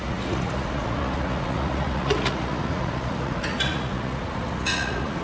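Steady low rumble of background noise, with three short high-pitched clinks about two, three and a half and four and a half seconds in.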